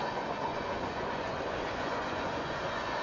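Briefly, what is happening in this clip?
Freight train of tank cars and covered hopper cars rolling past close by, a loud steady rumble of wheels on rail.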